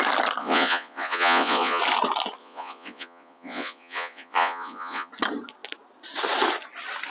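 Plastic bags and stored gear rustling and crinkling as they are handled and moved, in uneven bursts with short pauses, and a sharp knock about five seconds in.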